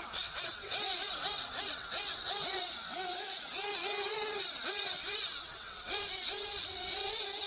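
A Hot Bodies Hyper 7 1/8-scale nitro RC buggy's small engine revving up and down in quick repeated throttle bursts as it races, over a steady hiss.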